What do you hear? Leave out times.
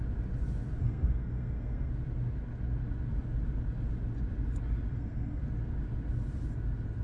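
Steady low rumble of a car driving at road speed, heard from inside the cabin: engine and tyre noise.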